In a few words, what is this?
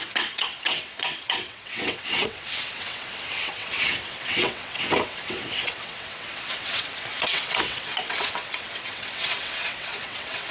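woodworking tool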